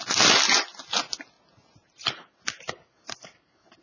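Crinkly foil card-pack wrapper rustling as it is torn open and pulled off, for about the first second. A handful of short, sharp flicks follow as the trading cards are slid apart one by one.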